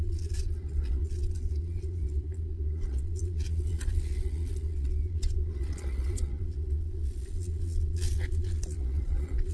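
Scattered small clicks, taps and rustles of parts and tools being handled on a workbench, over a steady low hum.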